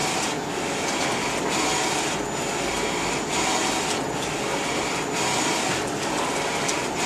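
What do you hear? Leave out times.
Flatbed direct-to-garment inkjet printer printing T-shirts: the print-head carriage running back and forth over steady machine noise.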